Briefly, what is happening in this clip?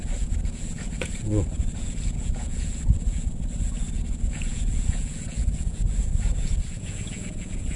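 Outdoor ambience at a ricefield ditch: a steady high-pitched insect drone over a low, uneven rumble.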